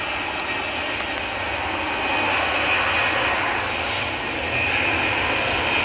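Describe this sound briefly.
Boeing 737-800's CFM56-7B turbofan engines at takeoff thrust as the airliner rolls down a wet runway: a steady jet roar with a high fan whine.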